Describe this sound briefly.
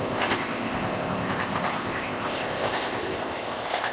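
Freight train cars rolling past on curved track, steel wheels squealing and clattering over the rails.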